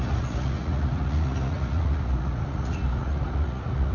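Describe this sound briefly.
Z-class Melbourne trams rolling past close by: a steady low motor and wheel hum over city street traffic.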